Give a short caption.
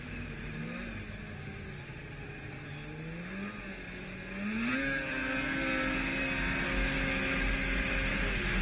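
2002 Blade Striker 600 snowmobile engine at racing speed, heard from on board. Its revs rise and fall repeatedly.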